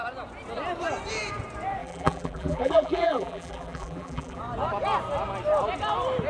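Players and coaches shouting on an outdoor football pitch, words unclear, with a single sharp knock of a ball being kicked about two seconds in.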